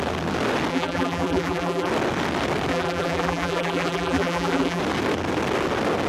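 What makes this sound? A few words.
wind noise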